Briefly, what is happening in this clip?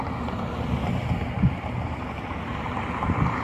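Steady rushing noise, even across the range.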